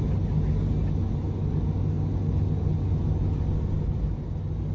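Diesel engine of a 2014 MAN Lion's City G (A23) articulated city bus idling, a steady low hum.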